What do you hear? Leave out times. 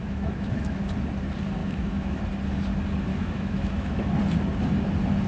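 2M62U diesel locomotive's two-stroke diesel engines running with a steady low drone as the train approaches, growing gradually louder.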